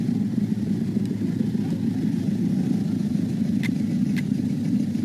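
A vehicle engine running steadily, a constant low rumble, with two sharp clicks about half a second apart near the end.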